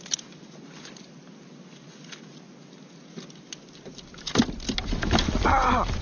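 An angler on a kayak handling his catch: faint clicks and rustling, then about two-thirds through a low rumble of wind on the microphone and a short vocal cry.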